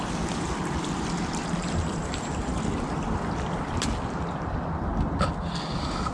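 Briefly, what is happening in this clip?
Small woodland stream trickling steadily, with a few sharp clicks and knocks of handling noise scattered through it.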